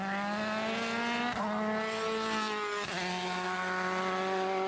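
Open-wheel single-seater race car's engine pulling hard uphill, its note rising and broken twice, briefly, at gear changes about a second and a half and three seconds in.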